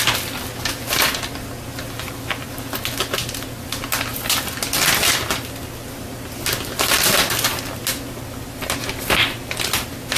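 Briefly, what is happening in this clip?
Plastic zipper storage bag crinkling and rustling in irregular bursts as it is opened and handled and frozen puree cubes are dropped into it.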